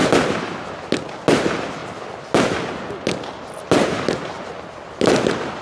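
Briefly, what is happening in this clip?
Scuba 25-shot firework cake firing its shots.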